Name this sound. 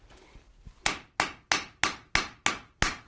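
hammer on anvil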